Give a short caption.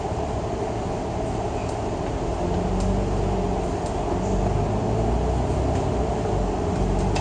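Citybus bus on the move, heard from inside.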